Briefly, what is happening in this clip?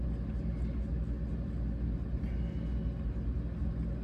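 Steady low mechanical hum from a small motorized display turntable turning a diecast car.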